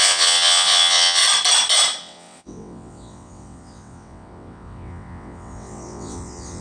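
Eggs being whisked in a glass bowl: a utensil clinks rapidly and evenly against the glass, about five strokes a second, and stops abruptly about two seconds in. Then faint room tone with a few faint bird chirps.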